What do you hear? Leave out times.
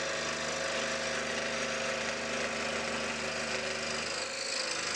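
Scroll saw running steadily, its blade cutting through a small block of elm wood.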